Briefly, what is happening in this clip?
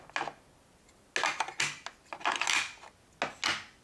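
Plastic makeup compacts and cosmetic cases clicking and clattering, set down one after another into a tray, in a run of irregular sharp taps with short pauses.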